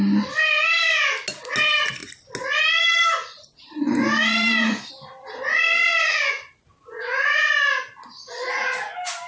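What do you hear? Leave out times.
Very young kitten crying.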